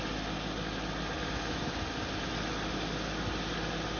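Compact loader tractor's engine running steadily at an even pitch, with no revving.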